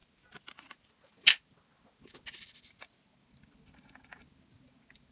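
Painting supplies being handled: a plastic paint palette and brush knocked and moved about, giving small clicks and rustles, with one sharp click about one and a half seconds in.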